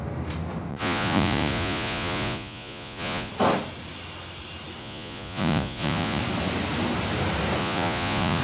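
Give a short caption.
Pressure-washer wand at a self-serve car wash spraying a jet of water onto a car's bodywork.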